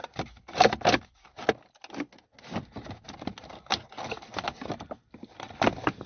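2005 Mazda 3's plastic center console trim being pulled and worked loose by hand: a run of irregular clicks, knocks and rattles as its retaining clips strain, loudest about half a second in and again near the end.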